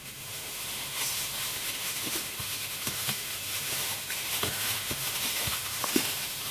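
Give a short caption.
A hand mixing raw meat with dry ground spices in a stainless steel bowl.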